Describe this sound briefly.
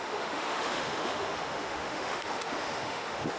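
Small sea waves washing and lapping against a rocky shore.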